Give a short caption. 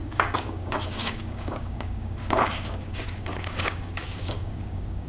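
A large hardcover book being handled: paper and cover rustling and sliding as the cover is opened and the pages shown.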